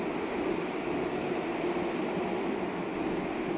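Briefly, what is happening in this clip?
Moscow Metro Rusich (81-740/741) articulated train running at speed through a tunnel, heard inside an empty car: a loud, steady rumble and hum of the wheels and running gear.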